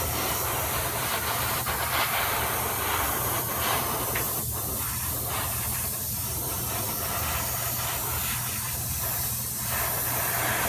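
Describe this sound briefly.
Iwata airbrush hissing as it sprays paint, the hiss dipping briefly now and then as the trigger is eased.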